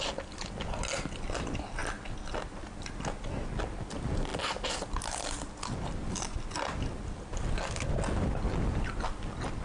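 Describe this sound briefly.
Close-miked eating: repeated crunchy bites and chewing, with sharp irregular crackles throughout.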